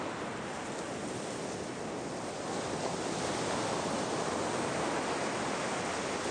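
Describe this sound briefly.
Baltic Sea surf.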